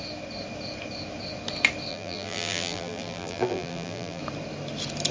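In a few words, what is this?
battery charger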